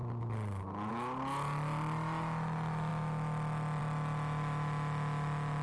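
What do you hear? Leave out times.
Rally car engines. First a car accelerates past on a gravel stage, its revs rising and falling through gear changes.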